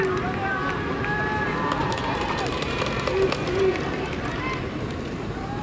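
Several distant voices calling out at once across a baseball field, over open stadium ambience, with faint scattered clicks.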